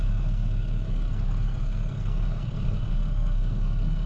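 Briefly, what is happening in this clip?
Roll-off truck's engine running steadily at low revs, heard from inside the cab as the truck is manoeuvred slowly into position.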